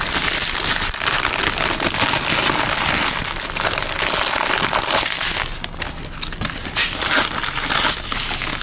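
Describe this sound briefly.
Clear plastic packaging bags crinkling and crackling as they are handled, with many small crackles in quick succession.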